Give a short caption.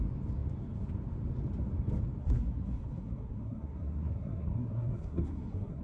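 Steady low engine and road rumble heard from inside a car moving slowly in city traffic.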